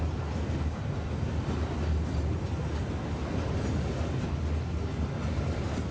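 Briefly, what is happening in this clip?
Coal hopper wagons of a long freight train rolling past: steel wheels on rail making a steady low rumble with some clatter over the rail joints.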